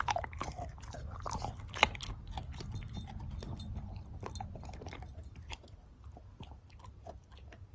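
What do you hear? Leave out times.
A shepherd-mix puppy crunching and gnawing on a bone right next to the microphone.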